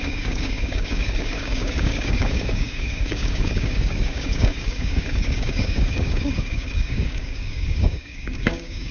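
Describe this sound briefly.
Mountain bike descending a dry dirt trail, heard from a camera on the rider: steady rumble of wind on the microphone mixed with tyres and frame rattling over the dirt.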